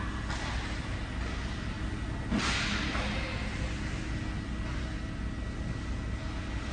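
Ice hockey rink during play: a steady low rumble of the arena, with skate blades scraping the ice in sudden hissing strokes that fade out, the loudest about two seconds in.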